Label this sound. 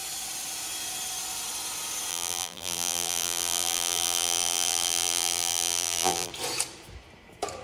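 power tool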